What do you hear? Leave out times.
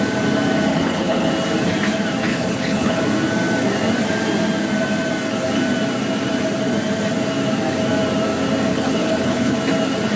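Diesel engine and hydraulics of a Volvo 3329FM feller buncher fitted with a Satco 630 felling head, running under load as the boom works. It is a steady drone with a constant high whine, and higher tones above it that waver slightly.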